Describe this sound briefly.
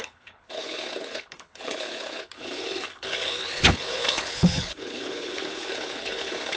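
Handheld money gun's motor whirring as it spits out paper bills.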